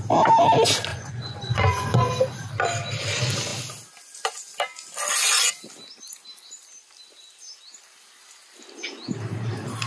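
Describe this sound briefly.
Two puppies play-fighting.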